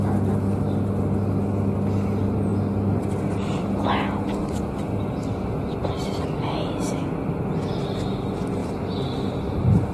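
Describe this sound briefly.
A car engine starting and running steadily, with footsteps on gritty concrete.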